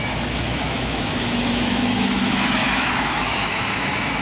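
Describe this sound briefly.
Heavy truck's reversing alarm sounding in repeated high beeps over its idling diesel engine.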